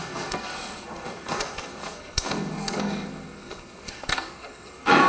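Metal parts of a Meyer pecan cracker being handled as its pockets and cover are taken off: scattered knocks and clicks of metal on metal, with a louder ringing metal clank near the end.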